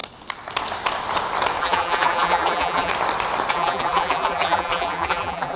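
Audience applauding, starting about half a second in, swelling, and tapering off near the end.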